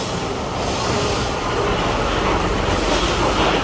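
Diesel engine of an Isuzu Forward truck running as the truck moves slowly past close by: a steady low rumble with a broad hiss that grows a little louder toward the end.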